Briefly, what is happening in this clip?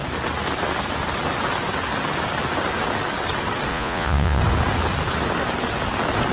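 Heavy rain falling steadily.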